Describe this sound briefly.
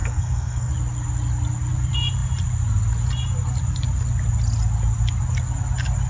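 Close-up eating sounds: boiled chicken torn apart by hand and chewed.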